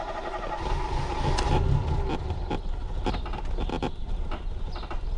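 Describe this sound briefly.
Fiat Panda 4x4's starter motor cranking its flooded engine with the choke out.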